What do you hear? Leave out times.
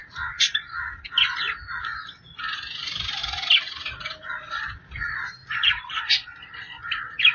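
A flock of budgerigars chirping and chattering without a break, many short warbles and squawks overlapping. Now and then there is a low thump.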